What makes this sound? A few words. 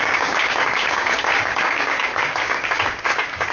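applause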